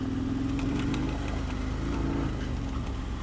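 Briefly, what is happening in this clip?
KTM 1090 Adventure R's V-twin engine running on a loose, rocky dirt track, its note rising and falling a little with the throttle. Stones click and crunch under the tyres.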